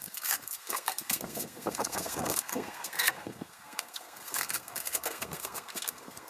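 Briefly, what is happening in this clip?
Snap-off utility knife blade cutting and scraping hardened glue squeeze-out off the seams of glued foam boards.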